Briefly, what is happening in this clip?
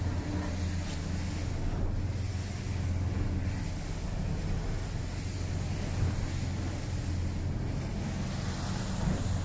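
Sargo 31 motorboat's inboard engine droning steadily under way, heard inside the wheelhouse, with rough water and spray rushing against the hull. A few sudden thuds stand out.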